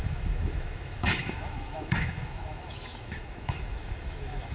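A volleyball struck by players' hands three times during a rally: sharp slaps about a second in, about two seconds in, and again past halfway, the second the loudest.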